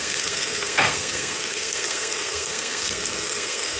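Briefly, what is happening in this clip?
Sliced onion and spices sizzling in hot olive oil in an Instant Pot's stainless steel inner pot on sauté: a steady frying hiss with scattered small crackles.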